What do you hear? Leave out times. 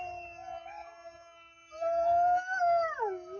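Black and tan coonhound howling along with dog howls played from a video: several long, wavering howls overlapping.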